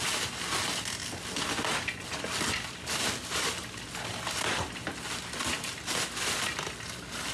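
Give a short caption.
Plastic bubble wrap crinkling and crackling as it is pulled and unwound from a metal handle tube, with irregular sharp crackles.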